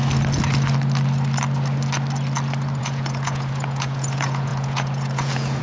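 Claws of a Newfoundland dog clicking on a paved path as it walks on a leash: a quick, uneven run of ticks, over a steady low hum.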